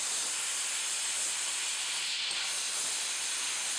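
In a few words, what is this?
CO2 spray nozzle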